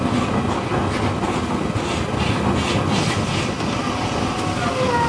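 Running noise of an E531 series electric train heard inside a motor car: a steady rumble of wheels on the rails. From about four seconds in, several falling whining tones come from the traction inverter and motors as the train slows for its next station.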